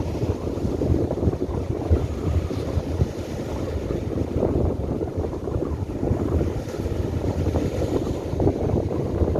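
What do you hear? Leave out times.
Strong, gusty wind buffeting the microphone over surf breaking and washing up a sandy beach, with spells of brighter hiss as waves wash in.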